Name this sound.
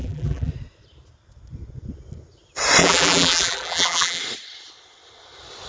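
rocket motor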